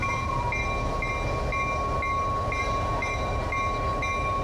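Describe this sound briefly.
A train running past on the rails with a continuous rumble.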